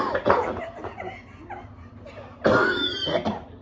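A man coughing hard in two fits, the second with a wheezy, pitched edge, as the burn of a very hot chip catches in his throat.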